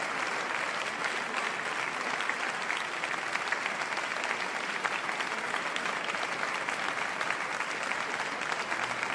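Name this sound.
applause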